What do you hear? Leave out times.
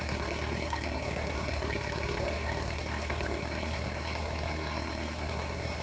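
Audi TT Mk2 running through a Cende aftermarket exhaust on a cold start, at a loud, steady idle.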